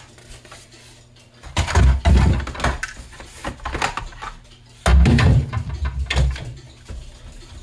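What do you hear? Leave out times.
Plastic projector housing pieces being handled and set down on a workbench: scattered clicks.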